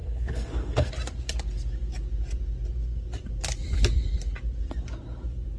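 Rigid clear plastic card holders being picked up, slid and set down on a playmat: faint, scattered clicks and taps, a little louder about three and a half seconds in and near the end, over a low steady hum.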